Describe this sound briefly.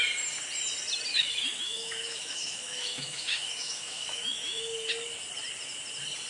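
Birds chirping and singing in quick, busy flurries, thickest in three spells across the stretch, over a steady high-pitched drone.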